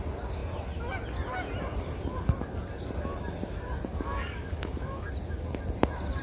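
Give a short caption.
Outdoor ambience of scattered short bird calls over a steady low wind rumble on the microphone.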